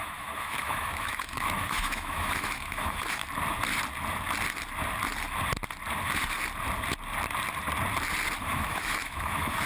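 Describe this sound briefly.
Water splashing and slapping against the bow of a Carbonology Atom surf ski as it is paddled through choppy water.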